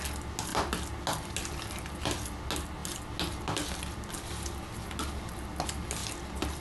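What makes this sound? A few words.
fork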